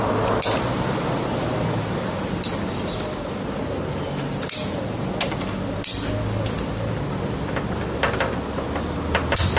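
Bonsai scissors snipping dead twigs out of a Japanese white pine: a series of sharp, short snips at uneven intervals, about ten in all, the loudest near the middle and near the end.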